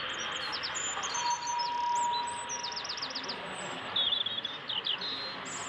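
Small birds chirping and trilling in quick runs of high notes, over a steady background hiss. A single steady tone sounds for about a second and a half near the start.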